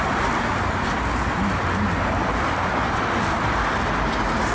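Steady outdoor traffic noise with a low rumble.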